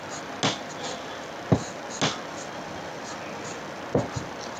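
Four short sharp clicks, irregularly spaced, against near silence: a stylus tapping on a pen tablet while handwriting.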